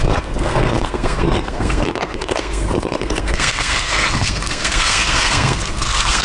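Close-miked crunching of shaved ice being bitten and chewed, with a dense run of rapid crackles near the middle. Then a longer grainy crunch as gloved hands dig into and squeeze a handful of powdery shaved ice.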